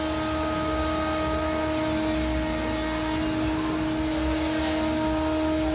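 Steady machine hum with several constant tones that hold at one level throughout.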